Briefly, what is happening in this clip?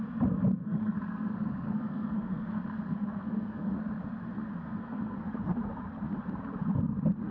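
Muffled underwater sound picked up by a camera in its waterproof housing: a steady low motor hum, with a few knocks and bumps against the housing.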